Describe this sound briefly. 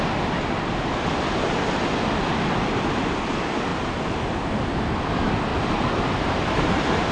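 Small surf breaking and washing up a sandy beach.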